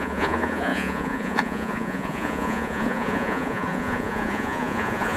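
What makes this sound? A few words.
rooster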